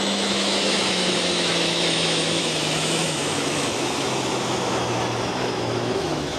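Turbocharged light super stock pulling tractor under full power on a pull, its engine note sliding slowly lower in pitch while a high turbo whine rises and then falls away. The engine eases off near the end.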